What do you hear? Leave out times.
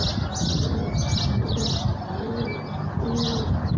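Tame caller bulbuls, kept in a cage as decoys, singing: a steady string of short high chirps, broken a few times by louder bursts of warbling trills.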